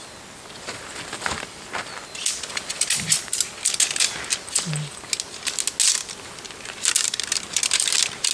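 Shock-corded tent pole sections clicking and clacking together as they are pulled apart and folded up, a run of sharp clicks in uneven clusters starting a couple of seconds in.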